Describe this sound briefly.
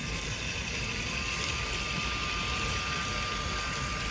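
Motorised LEGO model train of a DRG T18 steam locomotive running past on plastic LEGO track.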